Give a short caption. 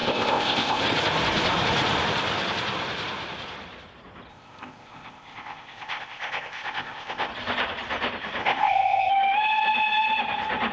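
A steam locomotive running close past and fading away.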